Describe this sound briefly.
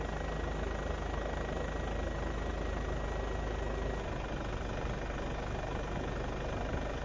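Steady helicopter noise heard from aboard during aerial filming.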